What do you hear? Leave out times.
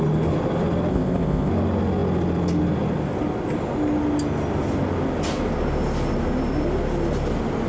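Interior of a 2015 Nova Bus LFS city bus under way: engine and drivetrain running steadily, climbing in pitch several times as the bus accelerates through its gears. A high whine rises and falls with it, and the cabin gives occasional sharp rattles.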